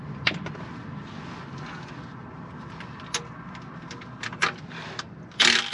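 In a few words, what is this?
impact wrench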